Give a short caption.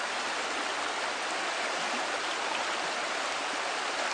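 Steady rushing of a river's flowing water.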